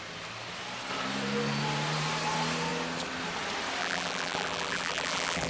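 Outdoor street noise: a steady rush that grows louder about half a second in, with a low hum of a few steady tones for a couple of seconds, typical of a passing vehicle's engine.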